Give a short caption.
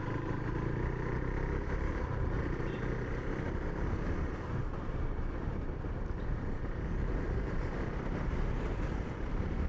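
KTM Duke 390's single-cylinder engine running steadily while riding, mixed with the rush of wind and road noise.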